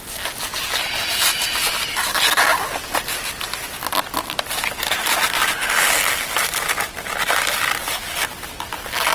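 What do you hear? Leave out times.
Fingers pressing and working a small piece of foam rubber into a plastic console latch, giving faint, irregular scratching and rustling with scattered small clicks.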